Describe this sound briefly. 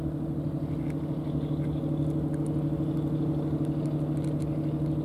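An engine hums steadily out of view.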